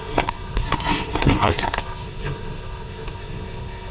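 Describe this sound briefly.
Handling noise.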